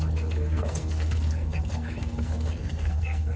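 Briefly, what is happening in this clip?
A small flock of coturnix quail dust bathing: low, soft purring calls that swell and fade, over scratching and rustling in dust and straw.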